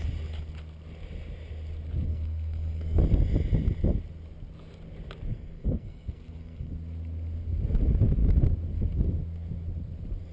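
Wind buffeting the microphone of a camera on a moving mountain bike, with two strong gusts about two and a half and seven and a half seconds in, over a steady low hum and a few small knocks from the bike.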